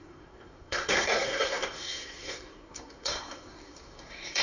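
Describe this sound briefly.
A metal ladle clinking, knocking and scraping against a steel pot in many short, irregular strikes, as boiled cauliflower florets are scooped out.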